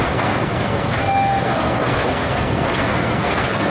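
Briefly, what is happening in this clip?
Steady clattering din of a sheet-metal press line: the conveyor running, with repeated knocks and clanks of steel body panels.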